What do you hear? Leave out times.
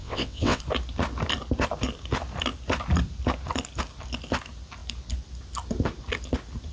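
Close-up chewing of a club sandwich with lettuce and apple slices: moist crunching and crackling in quick irregular clicks.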